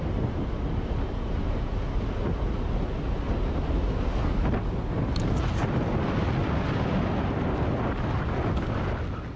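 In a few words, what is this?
wind noise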